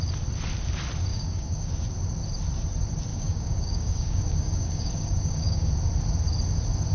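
Field insects trilling steadily in a high, continuous buzz, with a faint pip about once a second, over a low rumble: summer field ambience.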